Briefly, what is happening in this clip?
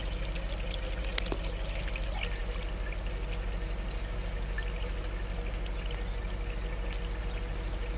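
Water trickling and pouring steadily into a small garden pond, with a steady low hum underneath.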